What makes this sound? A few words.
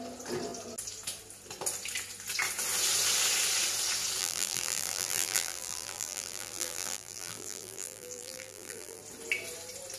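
frying food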